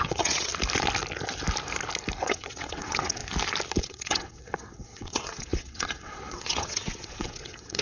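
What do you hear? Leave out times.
Hand squeezing and kneading crumbled grey dirt in a bucket of water: irregular wet squelching, crackling and splashing as the clumps break down into mud.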